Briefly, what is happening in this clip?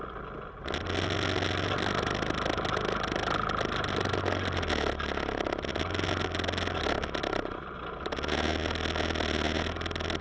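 Off-road vehicle's engine pulling under throttle while riding over sandy gravel.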